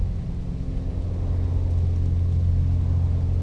Tempelhofer Feld, Berlin, Deutschland - helicopter, drone, light wind
early autumn Sunday moning, hoping for gentle sounds of wind at my favourite place. But a marathon is going on nearby, helicopters flying around. However, when they move away, it creates heavy resonant pattern at low frequencies. Wind, leaves, crows, churchbells. Recording amplified.
(SD702, MKH8020)